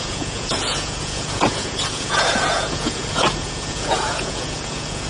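Cigarette lighter struck twice: two sharp clicks about two seconds apart, with a brief hiss between them, over steady background hiss.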